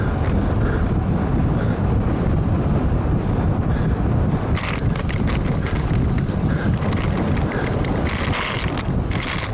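Wind buffeting the microphone of a camera on a moving road bicycle, a steady low rumble, with bursts of ticking and rattling from the bike starting about four and a half seconds in.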